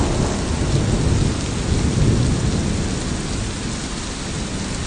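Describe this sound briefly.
Thunderstorm: rolling thunder rumbling in several low waves over a steady hiss of rain.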